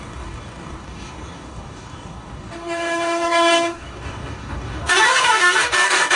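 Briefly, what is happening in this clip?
Bus horns over a bus engine's low running rumble.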